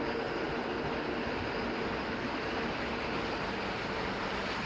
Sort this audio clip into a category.
Sound effects > Vehicles